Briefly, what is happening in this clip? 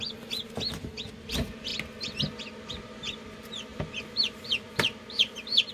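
Newly hatched chicks peeping.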